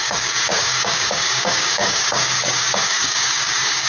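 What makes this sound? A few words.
frying pan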